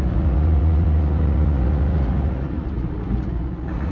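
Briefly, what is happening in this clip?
Large truck's diesel engine and road noise heard from inside the cab while driving, a steady low rumble with the engine note shifting.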